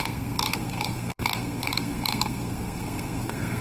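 About a dozen light, sharp clicks in the first two and a half seconds, as from a computer mouse and keys, over a steady low hum of room and microphone noise.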